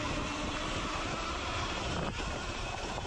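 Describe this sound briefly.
Steady wind rush buffeting the microphone while an electric dirt bike rides along a dirt trail, with its tyres running over the dirt.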